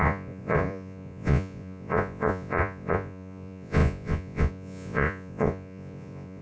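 A person making a loose rhythmic run of about a dozen sharp snaps, stopping about five and a half seconds in.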